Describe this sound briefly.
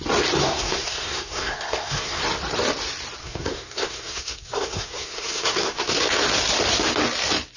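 Plastic stretch wrap crinkling and tearing as it is slit with a utility knife and pulled off foam packing, in uneven bursts of crackling.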